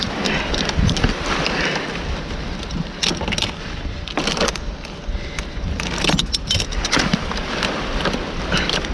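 Palm fronds rustling and metal climbing hardware clinking as gloved hands wrap a rope sling around the fronds, with many irregular sharp clicks over a low rumble of wind on the microphone.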